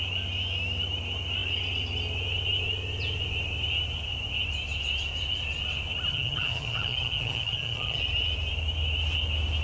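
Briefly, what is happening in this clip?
A dense chorus of frogs calling together in an unbroken high-pitched ring, with a few separate short chirps standing out. A steady low rumble runs underneath.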